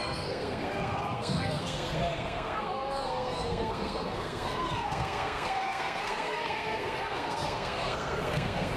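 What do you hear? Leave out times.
Basketball being dribbled on a hardwood gym court, with a steady mix of voices from players and the crowd.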